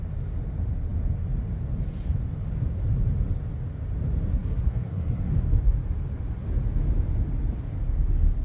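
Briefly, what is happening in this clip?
2017 Audi Q7 3.0T being driven: steady low road and tyre rumble.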